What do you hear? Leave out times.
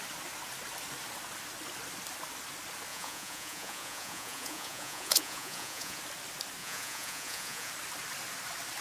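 Shallow woodland creek running and trickling over rocks.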